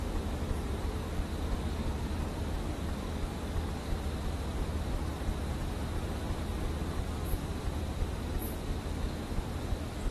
Soundscapes > Nature
2025 09 09 14h50 Combe de poisot H2n Surround mode Q9
Subject : Recording the Combe De Poisot between Gergueil and Poisot. Facing south. Mic a little to the north from the road at the very bottom of the comb. Date YMD : 2025 September 09 14h50 Location : Gergueil 21410 Bourgogne-Franche-Comté Côte-d'Or France. GPS = 47.24703555810057, 4.828994422113224 Hardware : Zoom H2n set in 2 channel surround mode. Held up in a tree using a Smallrig magic arm. Weather : 80% cloudy. 18°c day. A bit of wind. Processing : Trimmed and normalised in Audacity. Removed some wind via a HPF at wind moments.